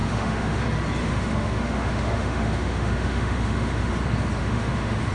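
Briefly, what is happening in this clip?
Steady background rumble with an even hiss, like road traffic, unchanging and with no single event standing out.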